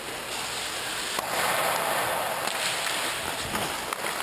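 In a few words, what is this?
ice skates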